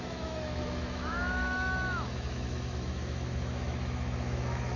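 Stunt boat engines running steadily over the lagoon, a continuous low drone with water noise. About a second in, a voice calls out in one long held shout.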